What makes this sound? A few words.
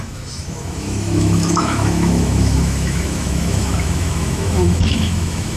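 soda pouring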